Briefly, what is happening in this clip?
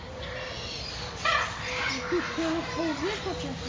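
A series of short hooting calls, each rising and falling in pitch.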